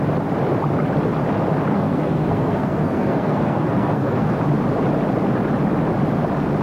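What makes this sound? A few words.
rushing noise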